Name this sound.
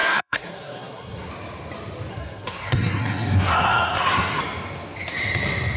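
badminton rally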